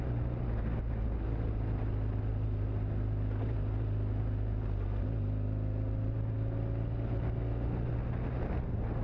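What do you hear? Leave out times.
BMW R1200GSA motorcycle's boxer-twin engine running at low speed on a dirt trail. Its pitch shifts now and then as the throttle changes.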